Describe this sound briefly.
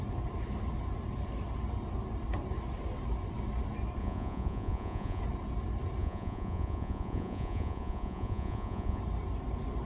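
Steady low rumble of indoor pool-room machinery, with a few constant hum tones on top.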